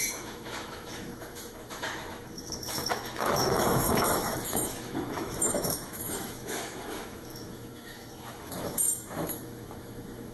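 A dog and a kitten play-wrestling on fabric couch cushions: scuffling and soft thumps, loudest in a burst of scuffling about three seconds in.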